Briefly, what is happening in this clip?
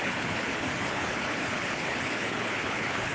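Muddy floodwater of a stream swollen by days of continuous rain, rushing down a street: a steady, loud, unbroken sound of churning water.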